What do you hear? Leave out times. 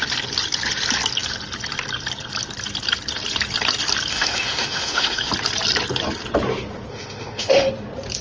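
Water jetting into a Bosch front-loading washing machine's detergent drawer as the machine fills for its rinse, a steady trickling splash that flushes the detergent out of the compartment.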